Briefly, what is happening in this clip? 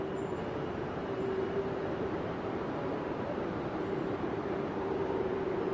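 E2-series Shinkansen train moving slowly along the platform.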